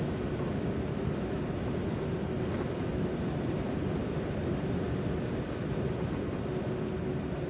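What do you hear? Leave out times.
Steady rush of air streaming past the cockpit of an Archaeopteryx glider in flight, with a faint steady tone underneath.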